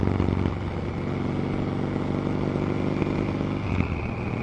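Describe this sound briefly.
Harley-Davidson V-twin motorcycle engine running under load on a steep mountain climb.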